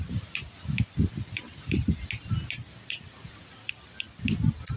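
Dog chewing with its muzzle to the ground: sharp crunching clicks about two to three a second, each with a dull low thud.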